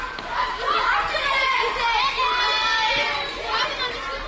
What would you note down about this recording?
soundmap: cologne/ nrw, schulhof grundschule zwirnerstr, morgens in der schulpause, project: social ambiences/ listen to the people - in & outdoor nearfield recordings